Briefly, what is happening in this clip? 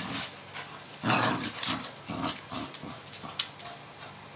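A bulldog and another dog play-fighting over a rope toy: low play growls and scuffling on a hardwood floor.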